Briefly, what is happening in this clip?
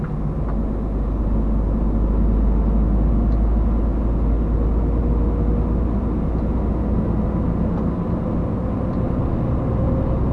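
Truck engine and road noise while driving.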